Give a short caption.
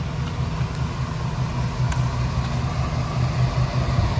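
A motor vehicle's engine running with a low, pulsing drone that grows gradually louder.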